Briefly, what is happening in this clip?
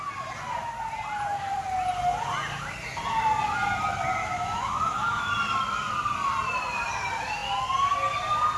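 Fire truck siren wailing, its pitch rising quickly and falling slowly over and over.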